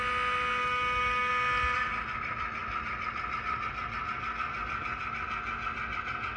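HO-scale model freight cars and caboose rolling along the track, a steady whirring rumble that slowly fades as the train moves away. A set of steady whining tones stops about one and a half seconds in.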